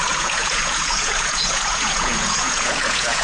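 River water flowing, a steady hiss, with a thin high steady whine that stops about two and a half seconds in and a few faint chirps.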